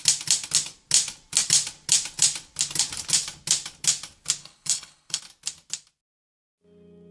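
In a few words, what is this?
typewriter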